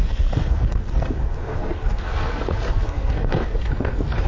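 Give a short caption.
Wind buffeting the microphone in a low, steady rumble, with water lapping against a small inflatable boat on a choppy sea and scattered small clicks and taps.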